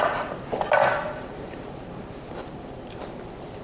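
Knife cutting a lime on a wooden cutting board: two sharp knocks in the first second.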